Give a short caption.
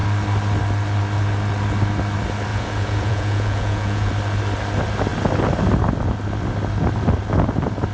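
A 30 hp outboard motor running at speed, pushing the boat along.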